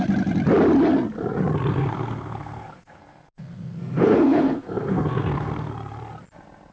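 A big cat's roar, a recorded roar played twice over in the same form, the second time starting just under three and a half seconds in.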